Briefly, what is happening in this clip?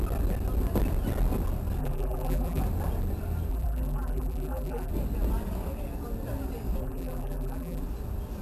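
JR West 103 series electric train heard from inside the cab: a steady low motor hum with wheel and rail rumble.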